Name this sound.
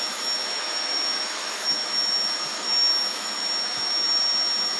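electric motor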